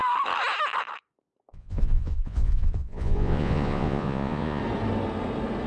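Friends' phone-recorded screams. A high, wavering scream cuts off about a second in. After a short silence comes a second, much rougher recording: a loud, distorted noise with a deep rumble, crackles and no clear pitch.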